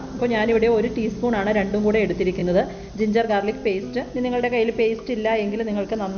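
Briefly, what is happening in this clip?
Chopped onions frying in sunflower oil in a kadai, sizzling as a wooden spatula stirs them.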